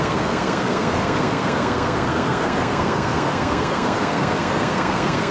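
Rushing water of a rainforest stream, a steady even hiss with no break.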